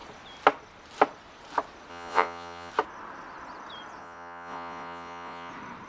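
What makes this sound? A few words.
knife chopping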